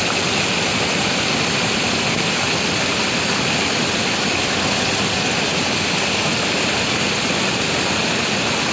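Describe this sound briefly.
Steady rush of turbulent water pouring through a weir, an even, unbroken roar.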